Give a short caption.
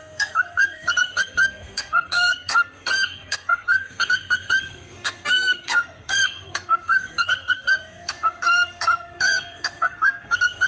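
Cockatiel singing.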